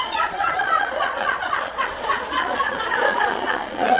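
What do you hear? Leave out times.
A roomful of people laughing, many voices overlapping.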